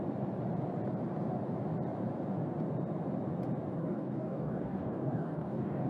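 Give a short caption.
Jet airliner cabin noise in cruise: the steady, even rumble and rush of the engines and airflow heard from a passenger seat, unchanging throughout.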